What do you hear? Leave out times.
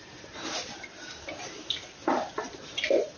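Scissors snipping the nap of a paint roller cover: a handful of faint, irregular snips and clicks of the blades.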